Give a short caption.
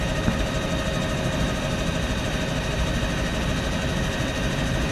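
Bell helicopter's engine and rotor heard from inside the cabin in cruising flight: a steady low drone with constant whining tones above it.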